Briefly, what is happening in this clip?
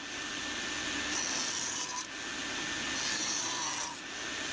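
Table saw running and cutting a rabbet in half-inch Baltic birch plywood, with a steady whine under the cutting noise.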